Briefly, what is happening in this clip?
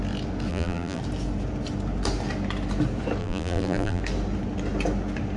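Irregular small clicks and rustles as the coiled power cord of a Dyson Supersonic hair dryer is unwrapped and handled.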